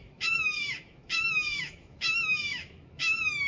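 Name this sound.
hawk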